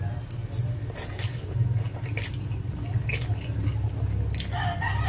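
Close-up eating sounds: noodles in chicken soup being chewed and slurped, with a few sharp wet clicks and smacks of the mouth and metal fork and spoon. A steady low hum runs underneath.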